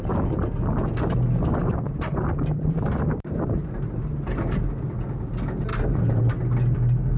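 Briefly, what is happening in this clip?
Truck engine running with wind and road noise, heard from the open back of the moving truck, with loose metal rattling throughout.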